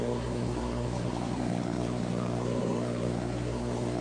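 Steady low electrical hum with an even hiss over it in a nest camera's audio feed; no eagle call stands out.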